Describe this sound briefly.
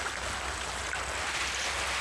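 A hooked trout splashing at the water's surface as it is played towards the landing net, a few short splashes over a steady low hum.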